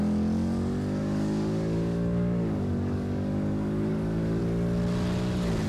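A 2020 Mustang GT's 5.0-litre Coyote V8 through an aftermarket Pypes exhaust, accelerating hard at high revs, heard from inside the cabin. The engine note climbs, drops sharply about two and a half seconds in as the 10-speed automatic upshifts, climbs again and drops again at a second upshift near the end.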